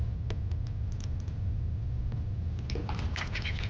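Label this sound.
headphones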